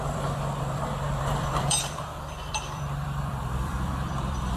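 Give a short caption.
Heavy diesel engine of earthmoving machinery running under load.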